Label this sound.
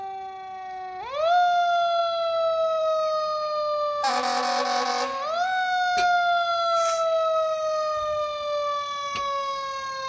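fire engine siren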